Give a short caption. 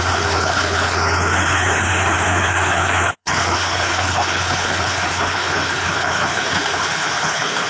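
Komatsu crawler bulldozer's diesel engine running steadily as the machine pushes fill soil, a constant low hum with a steady tone above it.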